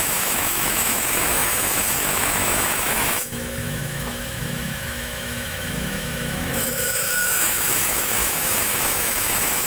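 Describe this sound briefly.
Steel tari blade being ground and sharpened on a motor-driven grinding wheel: a rough grinding noise in three long spells, with short pauses where only the wheel's steady motor hum remains.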